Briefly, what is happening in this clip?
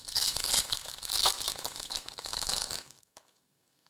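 Foil wrapper of a 2021-22 Panini Recon basketball card pack being torn open and crinkled by hand. It starts with a short rustle.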